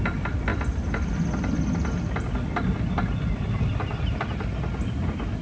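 Light clicks at uneven spacing, two or three a second, over a steady low rumble, with a faint high whine between about a half and two and a half seconds in.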